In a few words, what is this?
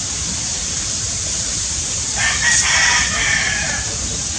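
rooster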